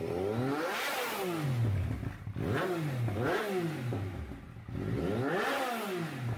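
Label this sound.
motorcycle exhaust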